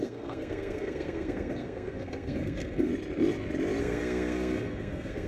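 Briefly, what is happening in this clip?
Gloves and clothing rustle with small handling clicks on a small supermoto motorcycle.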